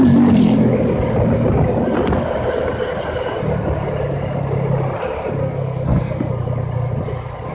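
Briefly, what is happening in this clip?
Motorcycle engine running while riding through traffic, its pitch rising and falling several times with the throttle, over steady road and wind noise.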